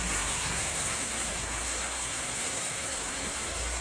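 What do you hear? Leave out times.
Steady rushing noise of a flooded river, with a low rumble underneath.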